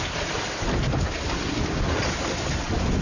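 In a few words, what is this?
wind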